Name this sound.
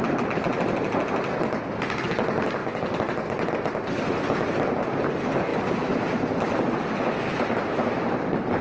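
paintball gun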